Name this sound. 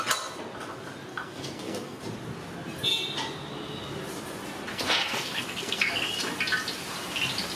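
deep frying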